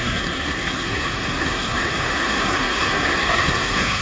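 Water rushing and splashing off a rigid inflatable boat and its trailer as they are towed out of the sea up a slipway, a steady rushing noise.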